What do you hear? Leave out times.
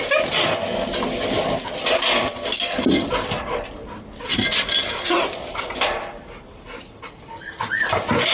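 Two dogs meeting for the first time, whimpering and panting as they sniff and tussle, with a few sharp clicks.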